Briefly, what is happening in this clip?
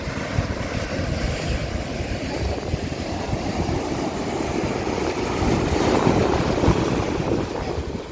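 Surf breaking and washing up a sandy beach, with wind rumbling on the microphone.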